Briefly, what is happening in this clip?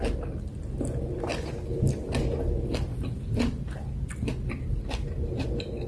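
Close-up chewing and crunching of crispy fried boneless bangus (milkfish), with many small crisp crackles.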